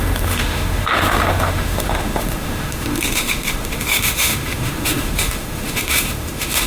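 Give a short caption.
A kitchen knife slicing kernels off an ear of corn, a dense run of crisp crackling cuts.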